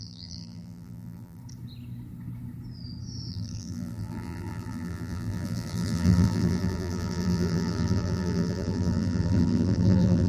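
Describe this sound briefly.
Outdoor ambience.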